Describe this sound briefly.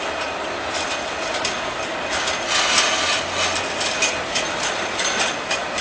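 Wagons of a high output engineering train rolling past on the rails.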